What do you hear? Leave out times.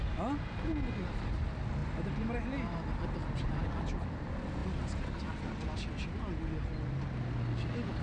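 City road traffic: a steady rumble of cars passing, with scattered voices over it.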